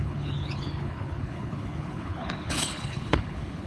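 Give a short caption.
Medicine ball being thrown overhead and bouncing on a hard tennis court.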